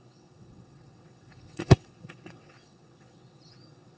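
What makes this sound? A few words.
football kick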